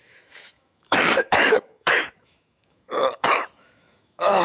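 A man coughing in a fit: about five harsh coughs in quick succession.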